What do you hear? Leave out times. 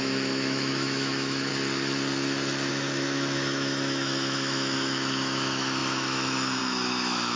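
Case pulling tractor's engine held at high, steady revs under full load as it drags a weight-transfer sled.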